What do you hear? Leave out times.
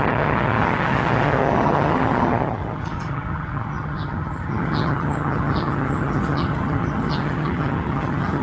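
Outdoor ambience.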